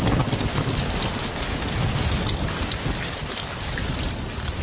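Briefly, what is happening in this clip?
Heavy rain falling steadily.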